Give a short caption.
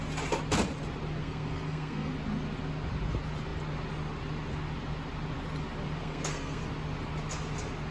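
Steady low machine hum in a truck repair workshop, with a few sharp metal clinks of parts being handled.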